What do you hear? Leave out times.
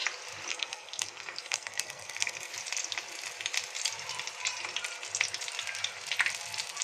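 Chicken samosas and spring rolls deep-frying in hot oil: a steady sizzle with many fine crackling pops, the pieces nearly done and turning brown.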